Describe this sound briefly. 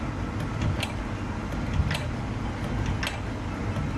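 Camphor tablet making machine running.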